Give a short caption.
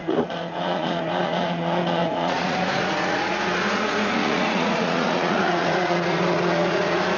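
A pack of saloon racing cars, among them a Ford Capri and a Ford Escort, running at racing speed, with several engine notes overlapping and sliding up and down in pitch.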